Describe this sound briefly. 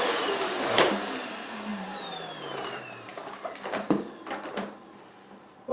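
Vorwerk VK135 upright vacuum cleaner with a belt-driven power brush head running at full power over sandy carpet: a loud steady motor whine, its lower hum shifting in pitch a few times as the nozzle is pushed back and forth.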